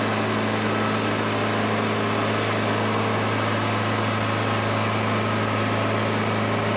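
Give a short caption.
Wood-Mizer LT50 portable band sawmill running steadily and loudly, its engine and band blade sawing lengthwise through a pine log, with a strong continuous low hum.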